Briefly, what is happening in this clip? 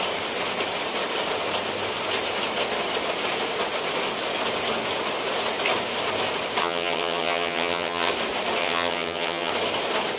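Steady rain falling on clay-tiled roofs and the ground: an even, unbroken hiss of many fine drops.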